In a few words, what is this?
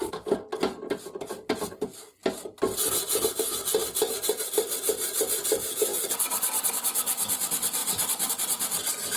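paintbrush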